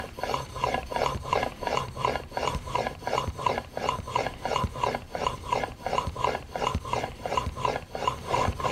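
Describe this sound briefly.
Smoothing plane blade held in a honing guide, stroked back and forth on a water stone.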